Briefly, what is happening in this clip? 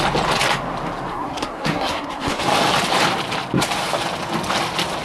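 Rustling and handling noises as herbs and small containers are handled.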